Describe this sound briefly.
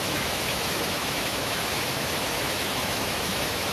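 Heavy rain pouring steadily, an even unbroken hiss.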